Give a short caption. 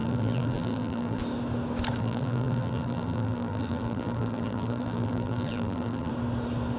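Sharp irregular clicks and taps from a female northern cardinal's beak and feet on a clear plastic window feeder as it eats seed, with faint distant bird chirps. Under it all runs a steady low hum of city background noise.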